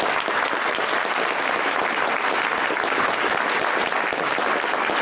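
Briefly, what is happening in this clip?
Audience applauding: dense, steady clapping that starts suddenly.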